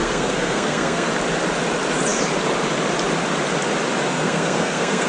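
Steady, even hiss of outdoor ambience with no distinct events.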